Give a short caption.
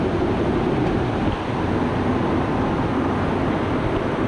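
Loud, steady roar and rumble inside the cabin of a Boeing 757-200 airliner.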